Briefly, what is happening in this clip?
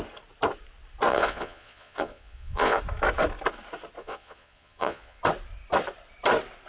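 A knife chopping into green bamboo poles.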